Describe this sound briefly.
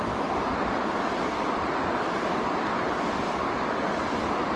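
Steady rushing of river water, an even, unbroken wash of flowing current.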